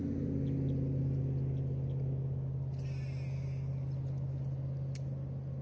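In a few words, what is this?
engine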